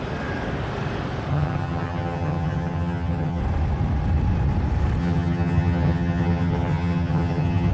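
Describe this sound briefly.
City street traffic heard from a moving vehicle: a steady low rumble of engines and road noise.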